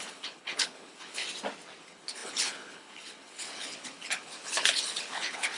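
Thin Bible pages being leafed through: a string of short papery rustles and flicks spread over several seconds.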